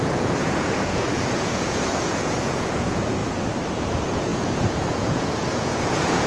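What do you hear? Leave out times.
Surf.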